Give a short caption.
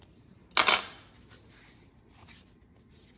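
Metal hand tools, a steel ruler and a utility knife, handled and set down on a workbench. Soft scraping and ticks come first.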